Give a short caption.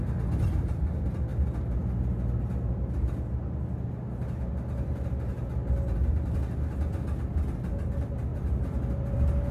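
Interior of a moving 2009 New Flyer DE60LFR diesel-electric hybrid articulated bus, with a Cummins ISL engine and Allison EP50 hybrid drive. The engine and road noise make a steady low rumble.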